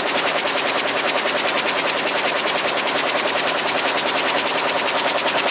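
Air-jet loom weaving denim at full speed: a rapid, even mechanical clatter, one beat per pick as each weft is inserted and beaten up.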